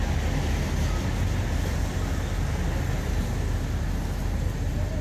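Steady low rumble of a diesel-hauled passenger train idling while it stands at the platform.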